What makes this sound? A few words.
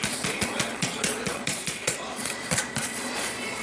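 bowl tapping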